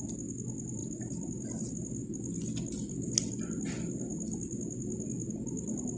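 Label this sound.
beads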